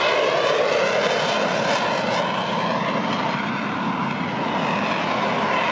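Steady engine drone of an airplane in flight.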